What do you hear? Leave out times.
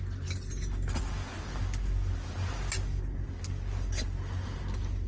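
MAN TGX 18.510 truck's six-cylinder diesel running.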